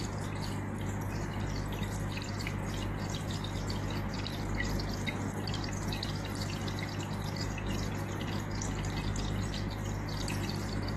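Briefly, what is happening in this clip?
Hang-on-back aquarium filter's outflow spilling a thin stream of water into the tank: a steady splashing trickle with small scattered drips, over a low steady hum.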